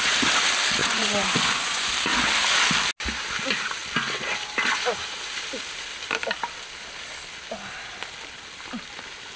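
Catfish pieces and lemongrass frying in hot oil in a large wok, sizzling loudly while being stirred with a utensil. After a brief dropout about three seconds in, the sizzle goes on more quietly, with scattered clicks and scrapes from the utensil.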